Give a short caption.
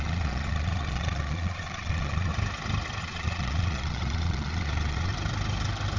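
Diesel engines of a Sonalika DI 35 tractor and a Swaraj 855 tractor running steadily side by side, the Swaraj driving a soil loader that fills the trolley with earth. A deep, even engine hum with steady higher whirring tones above it.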